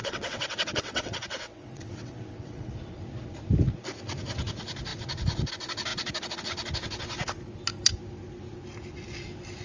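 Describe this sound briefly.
Small hacksaw cutting through a bamboo stick with rapid back-and-forth strokes.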